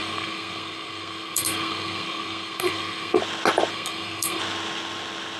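About half a dozen light, scattered clicks from hands working a laptop's keys and trackpad, over a faint steady hum.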